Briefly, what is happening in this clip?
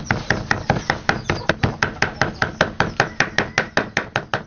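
Small birds chirping in the background.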